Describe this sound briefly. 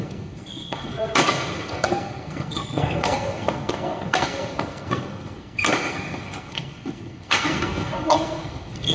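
Badminton rackets hitting shuttlecocks, sharp cracks at irregular intervals, with thuds of footwork on a wooden floor, in a large sports hall, over background voices.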